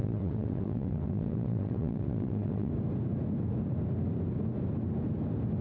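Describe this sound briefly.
Steady cabin noise of an Embraer 190 airliner in flight, heard from a window seat inside the cabin: the even, low drone of its GE CF34-10E turbofan engines and the airflow over the fuselage, unchanging throughout.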